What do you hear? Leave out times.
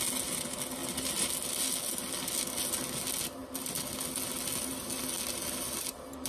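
Sefaspe 120 A inverter stick welder arc welding.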